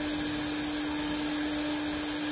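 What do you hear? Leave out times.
The 4.5 kW air-cooled spindle of a 1325 (4x8 ft) CNC wood router running with a steady whine over a continuous rushing noise as its bit cuts into a wooden board. The loudness rises and falls slightly.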